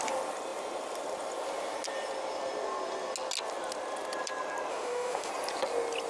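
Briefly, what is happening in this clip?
Socket ratchet clicking in short runs of rapid ticks while a spark plug is worked with a U-joint extension, with occasional single sharp knocks of tools on metal.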